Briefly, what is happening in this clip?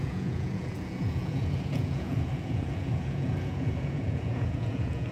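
A steady low rumble that wavers in strength, with a few faint clicks.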